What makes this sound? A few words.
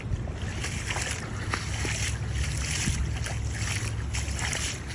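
footsteps in water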